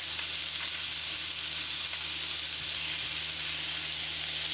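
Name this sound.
frying pan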